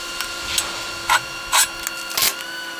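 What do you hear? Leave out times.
Steel plates and a metal square being set down, shifted and tapped on a steel bench: scattered clinks, knocks and short scrapes.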